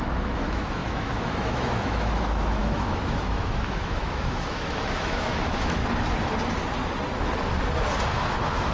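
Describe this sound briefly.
Steady road traffic noise: a continuous low rumble of cars passing along a busy street.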